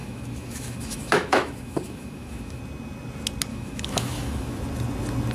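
Small metal carburetor parts handled on a workbench: two sharp clinks about a second in, then a few lighter clicks, over a steady low hum.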